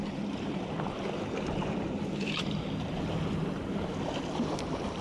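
Sea water washing and splashing against the jetty rocks, with wind buffeting the microphone; a faint low steady hum runs underneath.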